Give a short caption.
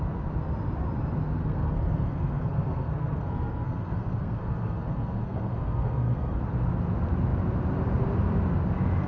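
On-board sound from a Tamiya Toyota Land Cruiser 40 RC car rolling over pavement: a steady rumble of its electric drivetrain and tyres, with a faint steady whine, mixed with city traffic noise.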